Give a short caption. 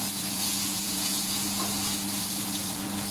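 Stir-frying in a wok over a gas burner: food sizzling while a metal ladle stirs and now and then knocks against the wok, over a steady low hum.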